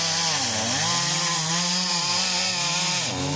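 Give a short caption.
Two-stroke top-handle chainsaw cutting through a felled pine trunk, its engine running continuously with the pitch repeatedly dipping and rising as the chain loads up in the wood and frees again.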